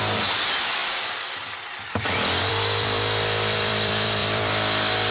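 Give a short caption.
Titan TTB653 SDS hammer with a point chisel, its hammer action pounding into and breaking up a concrete block.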